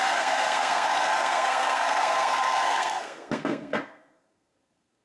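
Handheld blow dryer running, a loud steady rush of air with a whine, heating a nail wrap. It is switched off a little under three seconds in, its whine falling away, followed by a few knocks as it is handled and then near silence.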